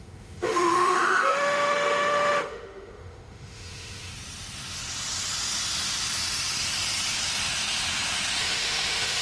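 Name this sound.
steam locomotive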